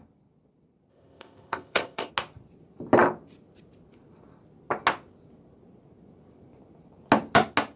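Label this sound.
carving knife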